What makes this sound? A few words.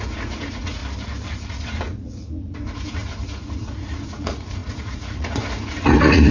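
shaving brush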